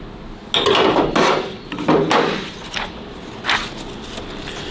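Handling noises: a steel square and hand tools being set down and moved on the car's sheet-metal body. Short scraping rubs about a second in, then a few sharp clacks.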